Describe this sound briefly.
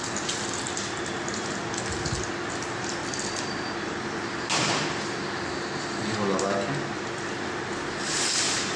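Sharp knocks and clatters of containers being handled on a kitchen counter.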